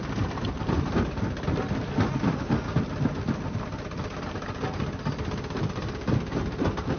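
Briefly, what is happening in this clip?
Jaw crusher running and crushing rock: a continuous heavy rumble with dense, irregular cracking and crunching of stone, swelling louder at times.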